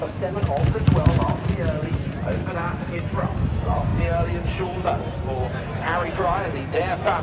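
A field of racehorses galloping past on turf, their hoofbeats heaviest in the first half, under steady untranscribed voices.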